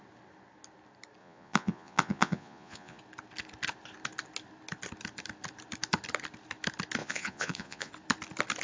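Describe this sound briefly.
Typing on a computer keyboard: a few separate keystrokes.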